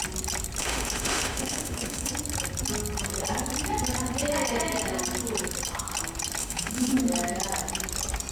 bonifazius, bürknerstr. - wecker / alarm clock ensemble
06.02.2009 11:30 ensemble aus ca. 10 weckern, kleiner junge spielt, gäste im hintergrund / about 10 alarm clocks ticking, little boy plays the electric piano, guests in the background